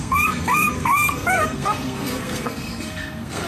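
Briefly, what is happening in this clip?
Bulldog puppy whimpering.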